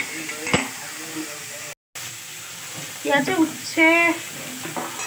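Vegetables stir-frying in a wok: a steady sizzle with a spatula stirring through them, and one sharp tap of the spatula against the pan about half a second in. The sound cuts out for a moment near the middle, then the sizzle carries on under a voice.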